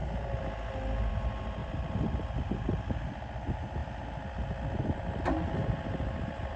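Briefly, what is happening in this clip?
Komatsu PC138US-11 excavator's diesel engine running under hydraulic load as the boom and bucket are worked, with a steady whine over the engine note.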